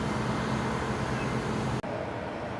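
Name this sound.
cat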